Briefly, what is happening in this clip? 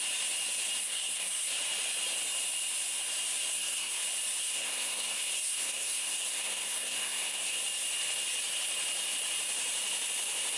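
Turbomeca Arrius 2F turboshaft engine of an Airbus EC120B Colibri helicopter running on the ground with the rotor turning slowly: a steady high-pitched turbine whine over a loud hiss.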